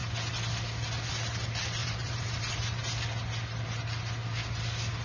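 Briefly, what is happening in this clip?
Pot of sweet and sour pork sauce simmering on a cooktop: a fine, even crackling sizzle over a steady low hum.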